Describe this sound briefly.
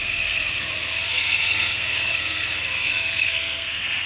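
A pressure washer runs steadily, feeding an X-Jet chemical sprayer that puts alkaline treatment down on block paving.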